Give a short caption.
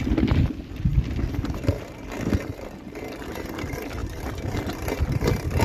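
Mountain bike rolling over loose gravel and stones: the knobby tyres crunch on the rocky dirt track and the bike rattles and knocks over the bumps, heard close to the front wheel.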